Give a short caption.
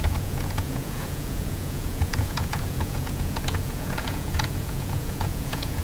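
Computer keyboard typing: irregular keystrokes tapping out a short part name, over a steady low hum.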